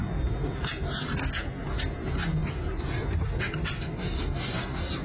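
Close-up chewing and wet lip-smacking while eating saucy ribs: irregular clicky, squelchy mouth sounds over a low steady hum.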